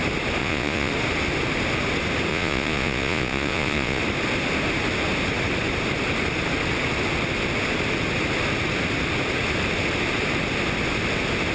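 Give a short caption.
Helicopter in steady flight, heard as an even, unbroken rushing noise of engine, rotors and airflow.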